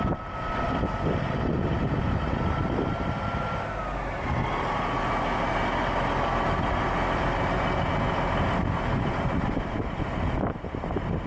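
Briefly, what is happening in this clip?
Dump truck's Caterpillar 3406 inline-six diesel running at idle.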